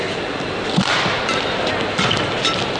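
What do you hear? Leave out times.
Badminton rally.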